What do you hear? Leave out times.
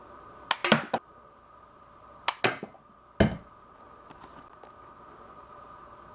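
Homemade coil gun, driven by a disposable camera's flash circuit, firing repeatedly: sharp snaps and knocks, often in close pairs, as projectiles are shot at a tin can. A faint steady high whine from the flash circuit charging its capacitor runs underneath.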